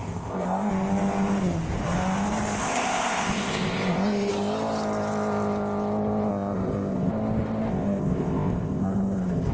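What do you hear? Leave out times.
Rally car engine revving hard on a gravel stage, its pitch climbing and dropping again and again through gear changes and lifts for corners.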